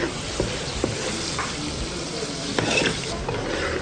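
Egusi soup frying in palm oil in a pot, sizzling steadily while it is stirred, with a few light clicks of the spoon.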